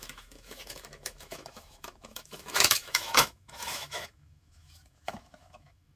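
Packaging being opened by hand: crinkling and rustling, with two louder tearing rips about three seconds in, then a few small clicks.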